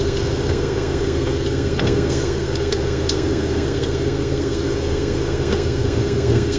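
Steady droning hum of a running engine or motor, unchanging throughout, with a few faint light clicks and taps from parts being handled.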